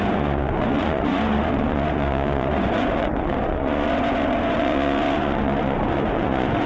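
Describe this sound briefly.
Enduro dirt bike engine running under the rider, very loud and distorted on the on-board camera, the engine note rising and falling as the throttle is worked.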